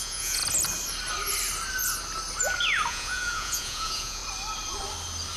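Tropical forest ambience: a steady high insect drone with scattered short chirps and one falling whistle about two and a half seconds in.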